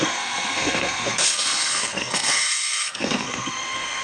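Homemade cam-driven automatic band saw blade sharpener running, its grinder motor giving a steady whine while it grinds the teeth of a band saw blade. Two louder rasping bursts come about a second and a half and two and a half seconds in.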